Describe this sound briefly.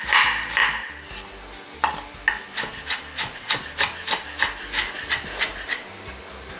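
Kitchen knife chopping a small piece of ginger on a wooden chopping board.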